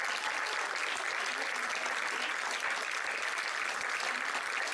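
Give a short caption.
Theatre audience applauding steadily and densely through a curtain call.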